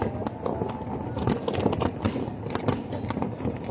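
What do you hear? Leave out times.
Fireworks display.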